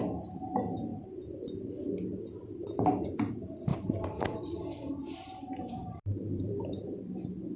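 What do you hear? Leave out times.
Wooden spatula stirring a thick dry-fish thokku in a nonstick pan as it cooks down until the oil separates.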